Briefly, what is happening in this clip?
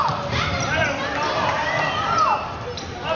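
Basketballs bouncing on a hardwood gym floor amid many overlapping voices of players and spectators, echoing in a large gymnasium.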